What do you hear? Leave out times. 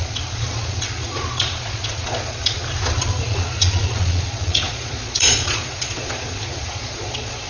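Chopsticks clicking and scraping against a stainless-steel stockpot and the bird inside it as a whole boiled bird is turned in its cooking water: scattered light knocks.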